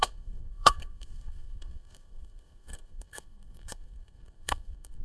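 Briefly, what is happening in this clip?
Hatchet blows splitting firewood into kindling.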